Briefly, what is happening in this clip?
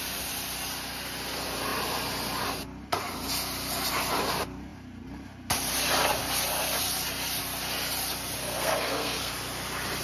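A pressure-washer jet sprays water onto a car's bare metal floor pan, rinsing off foamy cleaner with a steady hiss and a faint steady low hum underneath.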